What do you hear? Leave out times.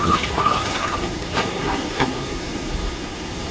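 Filtered water running in a thin stream from a hanging gravity water filter into a stainless steel bottle.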